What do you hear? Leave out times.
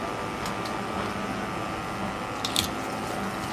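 Tap water running steadily into a steel sink while a knife pries at a turban shell, its blade clicking sharply against the shell a few times.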